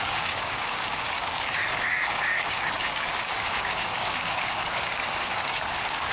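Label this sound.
duck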